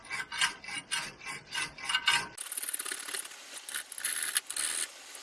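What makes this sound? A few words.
wire brush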